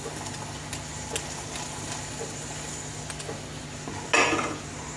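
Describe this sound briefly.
Metal spoon scraping and spreading ghee over a paratha on a hot tawa.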